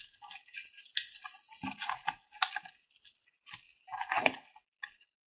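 A spatula stirring and folding fluffy foam slime in a glass dish: faint, irregular squishing and crackling of the foam with each stroke, loudest about two and a half and four seconds in.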